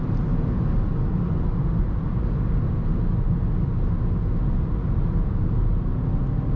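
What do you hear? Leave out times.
Steady road and wind rumble inside the cabin of a 2021 Toyota Corolla Touring Sports 2.0 Hybrid cruising at autobahn speed, with a faint, slightly wavering hum from the drivetrain underneath.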